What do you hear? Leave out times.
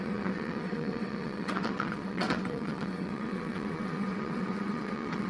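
JCB 3DX backhoe loader's diesel engine running steadily under load with a high whine over it, as the backhoe bucket digs a trench in soil. Scattered knocks and scrapes, several in quick succession at times, from the bucket against earth and stones.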